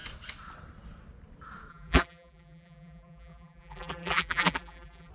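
VSR-type bolt-action airsoft sniper rifle firing once with a sharp crack about two seconds in, then a quick run of clicks about four seconds in as the bolt is worked to re-cock it.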